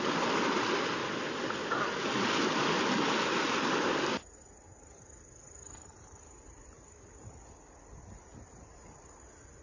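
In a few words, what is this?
waves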